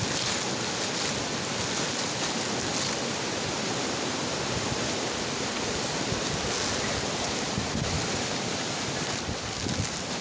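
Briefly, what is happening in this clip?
Steady rush of a stream running over rocks, with scattered crinkles and rustles of woven plastic sacks being handled and stacked.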